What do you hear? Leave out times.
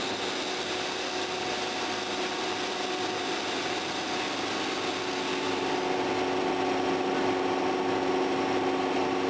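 HDPE pipe extrusion line running: a steady machine drone with a constant hum from its motors and pumps.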